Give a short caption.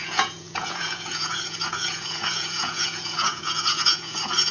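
Metal spoon stirring and scraping against a stainless steel pot in quick, continuous strokes, with light sizzling from corn flour frying in melted butter: the flour being toasted in butter as the first stage of muhlama.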